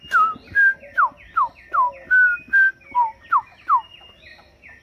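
Birds singing: a fast run of loud, clear, downward-slurred whistled notes, about two or three a second, over fainter higher calls. The whistling stops about four seconds in.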